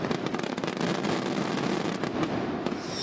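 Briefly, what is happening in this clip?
Daytime fireworks.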